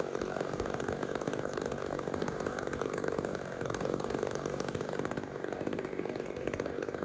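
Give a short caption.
McCulloch MAC 10-10 two-stroke chainsaw idling steadily on its own.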